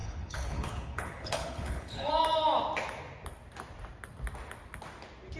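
Table tennis rally in a hall: the hard plastic ball clicking off rubber-faced bats and the table in quick succession, then a short shout from a player about two seconds in as the point ends. A few scattered ball clicks follow.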